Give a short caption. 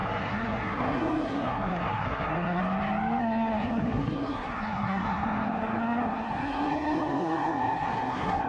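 Drift cars' engines revving hard, the pitch climbing and dropping again and again as they are held at high revs, over tyres screeching as the cars slide sideways in tandem. The sound breaks off abruptly a few times.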